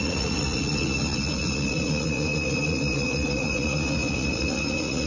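Candy front-loading washing machine spinning a load of bathrobes at high speed: a steady high motor whine over the rumble of the drum. Right at the end the whine begins to drop as the spin is cut back, which the owner puts down to a suds lock.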